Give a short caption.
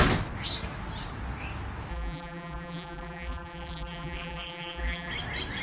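Small birds chirping.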